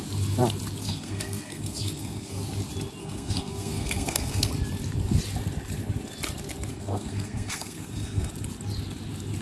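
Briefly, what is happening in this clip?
Canada geese giving a few short calls at intervals, with scattered clicks over a steady low rumble.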